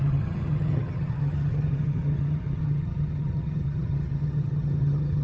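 Honda Goldwing F6B's flat-six engine running steadily at low speed as the motorcycle rolls slowly along the road.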